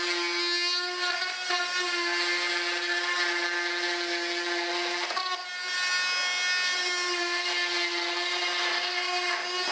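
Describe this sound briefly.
Handheld high-speed rotary tool whining as it cuts excess fiberglass cloth off a mould's parting flange; the pitch shifts a few times as the cutter loads and unloads.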